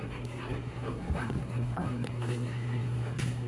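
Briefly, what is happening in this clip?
Two excited dogs panting, over a steady low hum, with scattered sharp clicks throughout.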